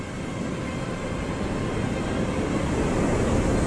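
Cinematic sound of a nuclear explosion: a deep, rumbling roar that swells steadily louder, with a faint steady high tone over it.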